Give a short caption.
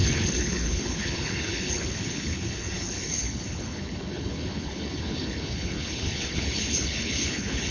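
Freight cars of a mixed train rolling past on a curve: a steady low rumble of steel wheels on rail, with short high-pitched wheel squeals coming and going.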